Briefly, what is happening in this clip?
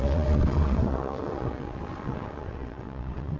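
A passing vehicle.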